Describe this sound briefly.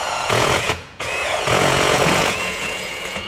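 Cordless DeWalt XR impact driver at its top speed, driving a 3/8-inch Spyder Mach Blue Stinger bit through plate steel more than a quarter inch thick.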